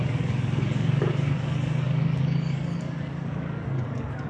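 A road vehicle's engine running with a steady low hum that fades after about four seconds, over a steady background hiss.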